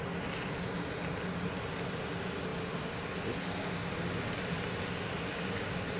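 Teriyaki sauce sizzling as it is poured and brushed onto ramen noodles in a hot grill pan: a steady hiss that gets brighter a little under half a second in. A range hood fan hums steadily underneath.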